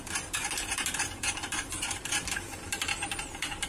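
A metal spoon clinking against a small glass bowl while stirring yeast into water: rapid, irregular light clicks, several a second, thinning out near the end.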